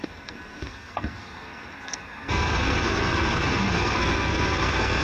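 A few small clicks and knocks, then, about two and a half seconds in, the steady running of a motorcycle engine at idle cuts in suddenly and loudly.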